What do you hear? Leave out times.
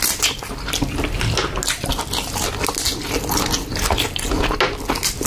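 Close-miked eating of king crab and prawns: wet chewing and crunching mixed with the cracking and picking apart of shell by hand, as many short, irregular cracks and clicks.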